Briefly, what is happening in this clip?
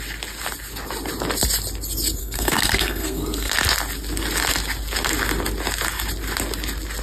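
Pasted gym chalk blocks being snapped and crushed by hand: crunchy cracks at irregular intervals over a steady powdery crumbling rustle.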